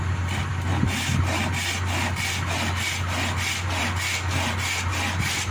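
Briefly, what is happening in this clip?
Hand saw cutting through a thin wooden strip in quick, steady back-and-forth strokes.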